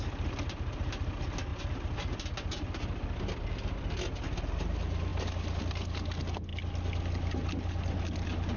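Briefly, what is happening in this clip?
Universal U445 tractor's diesel engine running steadily while driving a screw-cone log splitter.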